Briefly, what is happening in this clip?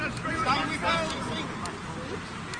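Scattered shouts and calls of young players across a soccer pitch, short bursts of voice heard at a distance.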